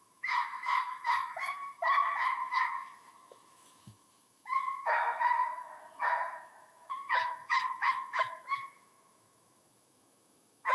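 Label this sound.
dog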